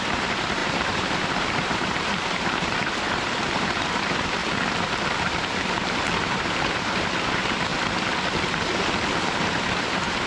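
Steady rain falling, an even hiss that keeps up without a break.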